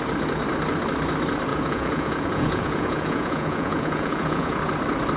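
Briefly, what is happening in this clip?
Scania P400 fire engine's diesel engine idling steadily in the station doorway.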